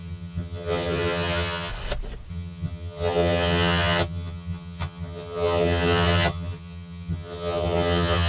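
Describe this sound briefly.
A wavy crinkle-cut stainless steel knife slicing down through a block of kinetic sand, giving a crunchy, gritty scrape with each cut.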